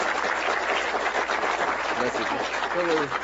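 Audience applauding, a dense patter of many hands clapping, with voices starting to talk over it in the second half.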